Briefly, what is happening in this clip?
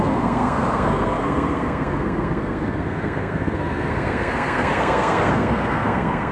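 Kamov Ka-52 Alligator attack helicopter in flight: a steady whir and drone from its coaxial rotors and turbine engines. The tone shifts slowly as the helicopter manoeuvres.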